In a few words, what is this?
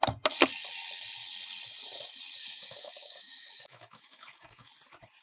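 hand mixer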